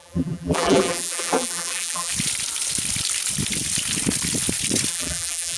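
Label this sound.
gunshot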